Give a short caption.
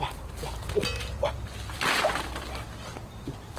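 Several short animal calls, each falling in pitch.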